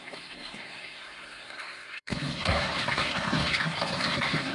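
Tap water running into a steel bowl of ash gourd pieces as they are rinsed by hand, with small knocks of the pieces against the bowl. The sound cuts out for an instant a little over two seconds in and comes back louder.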